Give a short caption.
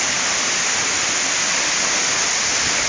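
Waterfall pouring into a plunge pool between narrow rock walls: a loud, steady rush of falling water.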